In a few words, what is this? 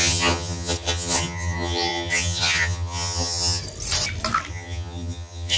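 egg cracking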